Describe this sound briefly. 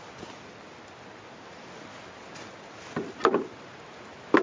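Hand-split wooden roof shingles knocking against each other as they are set down on a criss-cross stack. About six irregular wooden clacks.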